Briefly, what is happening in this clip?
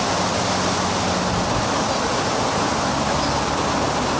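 Outdoor ambience.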